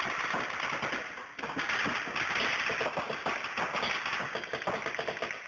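Rapid reball marker fire: many shots a second, the reusable rubber balls smacking off inflatable bunkers and the floor, with a brief lull about a second in and the heaviest fire just after. The clatter echoes in a large sports hall.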